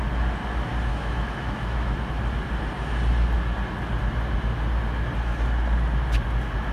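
A Class 222 Meridian diesel multiple unit running slowly into the station, its underfloor diesel engines giving a steady low rumble. A faint high click comes about six seconds in.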